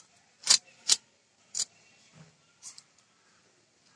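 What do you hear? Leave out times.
Small fish being scaled and cut against a boti, a fixed curved blade.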